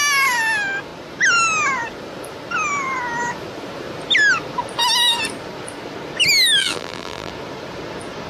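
Pet otter calling: a series of about six short, high-pitched squeaking calls over seven seconds, each sliding down in pitch.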